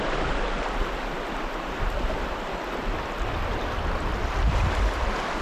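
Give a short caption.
River water running steadily past, an even rushing sound.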